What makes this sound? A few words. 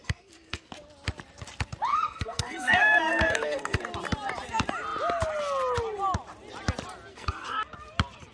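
voices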